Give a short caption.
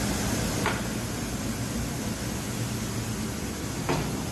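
Wide-belt sanding machine and its dust extraction running with a steady noisy hum.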